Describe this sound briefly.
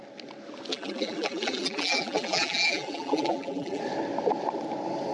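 Clicks and knocks of handling on a bass boat's deck as a bass is clipped onto a lip-grip scale, over a steady low rushing background.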